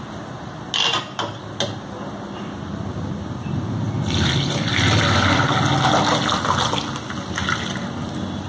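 Boiled soya chunks and their cooking water poured from a pot into a steel mesh strainer, the water gushing through the mesh into the pot below from about halfway through and thinning to a trickle near the end. A couple of sharp metal clanks come shortly before the pour.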